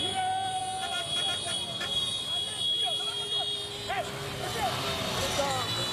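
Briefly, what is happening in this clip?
Crowd voices shouting over running vehicles.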